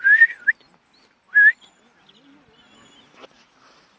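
Two short whistles: the first wavers and rises, and a brief rising note follows about a second later.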